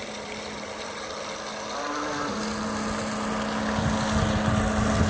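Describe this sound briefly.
Radio-controlled speedboat's motor running on the water.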